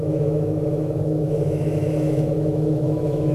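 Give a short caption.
A steady low hum with several pitches held at once runs throughout. Over it come a few faint clicks of scissors cutting nylon crinoline mesh.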